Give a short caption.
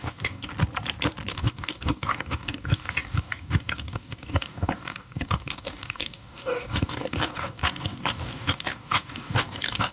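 Close-miked chewing of raw fish sashimi: a steady run of quick, wet mouth clicks and smacks.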